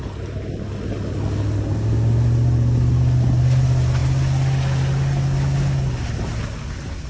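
Hummer H2's V8 engine heard from inside the cabin as the SUV drives off-road. The engine note swells about one and a half seconds in as it accelerates, holds for about four seconds, then eases off near the end.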